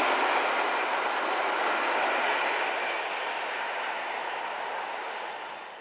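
Freight train rolling along the rails, a steady rushing of wheels on track that fades as the train moves away and drops off sharply just before the end.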